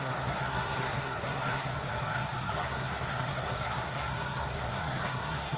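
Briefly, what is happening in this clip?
Water-well drilling rig running steadily: a low, even engine drone under a rushing noise.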